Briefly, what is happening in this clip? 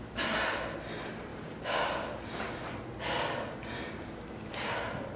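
A woman's hard breathing under exertion during a high-intensity squat set.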